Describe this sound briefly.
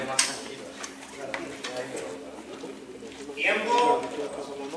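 Indistinct voices talking in an echoing hall.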